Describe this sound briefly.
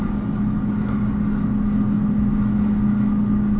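Steady low electrical hum over background hiss, with a few faint pen taps on a drawing tablet.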